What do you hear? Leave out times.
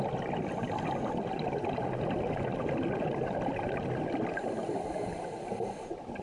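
Scuba diver breathing through a regulator underwater: the steady gurgle and rumble of bubbles, with three separate hissing breaths through the regulator.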